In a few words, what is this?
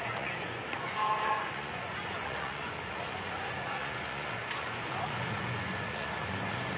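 fire engine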